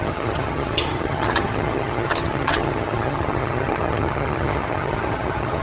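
Steady low hum and hiss with a few sharp clicks and taps, about four of them between a half and two and a half seconds in, as a chinchilla bumps and mouths the camera.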